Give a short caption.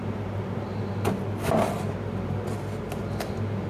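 Kitchen knife cutting through a tomato and knocking on the hard drainboard beneath it.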